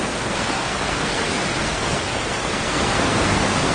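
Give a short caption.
Steady static hiss from an analog FPV video link's audio channel, with a faint low hum showing through at times.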